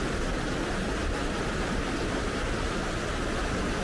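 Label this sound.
stream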